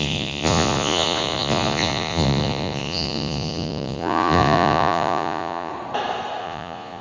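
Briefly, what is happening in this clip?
Badminton rally in an echoing indoor hall: sharp racket strikes on the shuttlecock and sneakers squeaking on the court floor.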